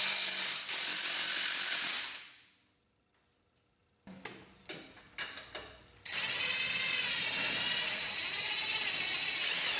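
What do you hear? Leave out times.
Cordless impact wrench hammering the rear trailing-arm bolts loose. It comes as several short bursts.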